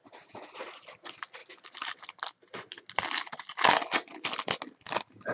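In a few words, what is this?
card pack wrapper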